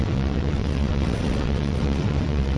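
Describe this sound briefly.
Steady road and wind noise of a car driving at highway speed, with a low engine drone.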